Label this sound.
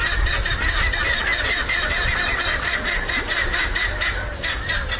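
birds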